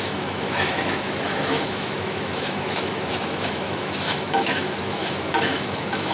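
A spatula stirring and scraping semolina as it roasts in ghee in a nonstick pan, over a faint steady sizzle, with a few sharper scrapes against the pan in the second half.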